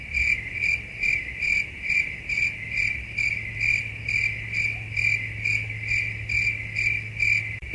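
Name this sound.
cricket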